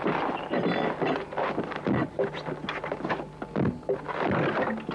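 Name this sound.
footsteps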